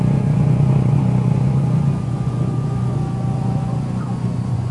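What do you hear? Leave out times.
Turnigy 2200KV brushless motor and propeller of a small scratch-built RC parkjet whining in flight.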